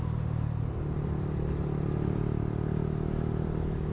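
Motorcycle engine running steadily under way at a constant speed, with a low, even tone and no gear change or rev swing.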